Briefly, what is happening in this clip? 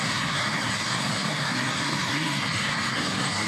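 Eurocopter AS332 Super Puma helicopter running on the ground with its rotor turning: steady noise from its twin turboshaft engines and rotor.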